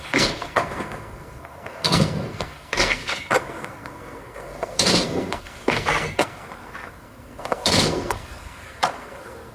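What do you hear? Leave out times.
Skateboard being ridden and used for tricks: wheels rolling, broken by a series of sharp clacks of the board popping and landing.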